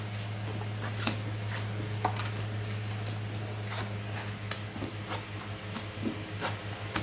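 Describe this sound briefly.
Oracle cards being drawn from a spread-out deck and laid down on a cloth-covered table: faint, scattered light clicks and taps of card on card and table, over a steady low hum.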